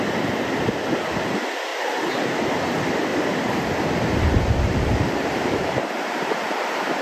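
Pacific Ocean surf rushing steadily on the beach, with wind buffeting the microphone in low, uneven gusts that are strongest about halfway through.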